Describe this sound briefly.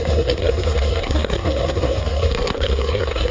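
Wind noise and tyre rumble on a bicycle's handlebar-mounted action camera during a fast road descent, a steady deep rush.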